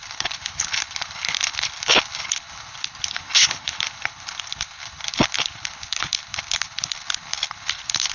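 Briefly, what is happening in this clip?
Small fire of dry twigs crackling as it catches.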